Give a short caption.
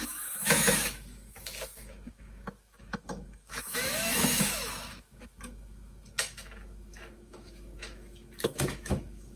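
Power screwdriver whirring in two short runs as the screws of a cassette deck's top cover are backed out.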